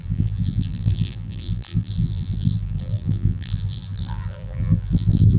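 Wind rumbling on the microphone, with scattered light clicks and crackles from sticks being pushed into a small wood-fired cooking stove.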